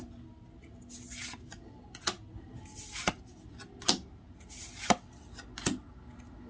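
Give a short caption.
Pokémon trading cards being flipped through one at a time in the hands.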